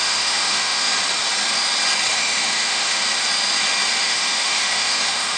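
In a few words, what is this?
drill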